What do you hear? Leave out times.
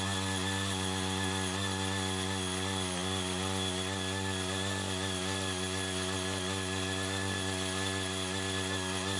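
Small engine of a CY80 mini power tiller running steadily under load as its rotary tines till a fallow paddy field.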